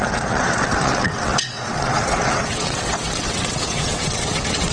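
Pecans in a caramelizing brown sugar, butter and honey syrup sizzling and bubbling in a pan, with the clatter and scrape of stirring against the pan.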